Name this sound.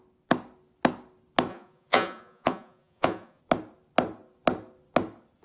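drumsticks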